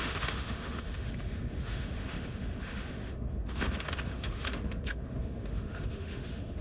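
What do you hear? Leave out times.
Close-up eating of crispy fries with a fork from a plastic takeout container: crunching and chewing, with the fork clicking and scraping on the plastic.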